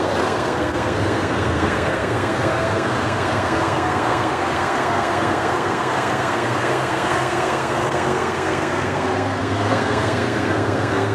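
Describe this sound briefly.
A field of dirt late model race cars with V8 engines racing on a dirt oval, their engines blending into one loud, steady drone.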